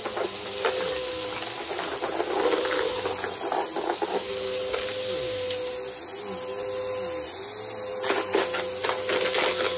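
Aeroswift vacuum cleaner running with a steady motor whine, crackling and ticking as crunchy debris is sucked up. Sharper clicks come about a second in and again near eight and a half seconds.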